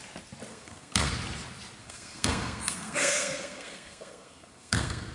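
A basketball bounced three times on a hardwood gym floor. Each bounce is a sharp thud with a long echoing decay in the large hall.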